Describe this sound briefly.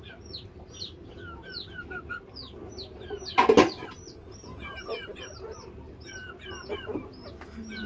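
Chickens chirping.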